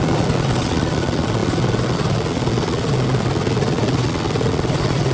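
Light single-turbine police helicopter running on the ground with its main rotor turning, giving a steady turbine hum and a fast, even blade chop.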